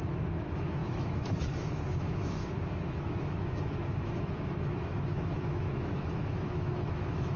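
Toyota Camry Gracia with its 2MZ-FE 2.5-litre V6, heard from inside the cabin while cruising: a steady low engine and road rumble with a faint constant hum.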